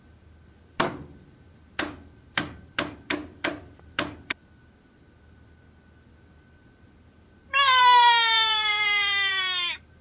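About seven sharp knocks or taps, irregularly spaced over three or four seconds. Then, near the end, a loud drawn-out high call that slides slowly down in pitch and lasts about two seconds.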